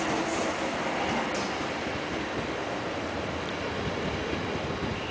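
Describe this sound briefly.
Fyra train, an electric locomotive and its coaches, rolling into the station past the platform, slowing as it arrives. A steady rumble of wheels on rail.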